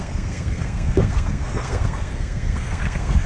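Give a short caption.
Wind buffeting the microphone in a low, steady rumble, with small waves lapping and splashing against a rock at the water's edge.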